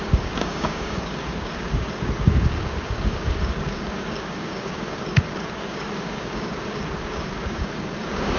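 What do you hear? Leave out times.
Many honeybees buzzing in flight around opened hives.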